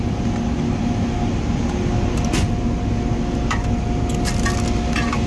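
Steady low machinery hum with a faint constant tone running under it, and a few sharp clicks and knocks as rolls of tape and other items are handled in a metal tool chest drawer, one about two and a half seconds in and several near the end.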